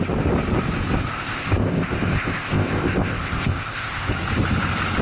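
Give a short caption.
Duramax 6.6L V8 diesel engine of a pickup truck idling, with wind buffeting the microphone.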